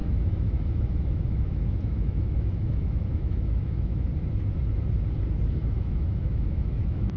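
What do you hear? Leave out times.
Cabin noise aboard a Boeing 747-400 airliner: a loud, steady low rumble.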